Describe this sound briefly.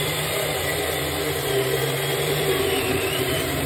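Mini 36-volt battery-powered chainsaw cutting through a small log: the electric motor's high whine with the chain rasping through the wood, dipping in pitch as the chain bites.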